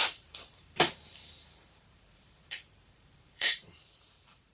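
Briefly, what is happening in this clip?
Plastic tub cracking and snapping as a blade cuts and pries it apart to free a cured silicone block that has stuck to its walls: many short, sharp cracks at irregular intervals.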